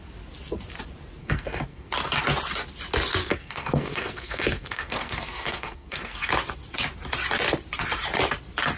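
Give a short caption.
A deck of tarot cards being shuffled by hand: a faint, irregular string of quick flicks and rustles of card stock, with brief pauses.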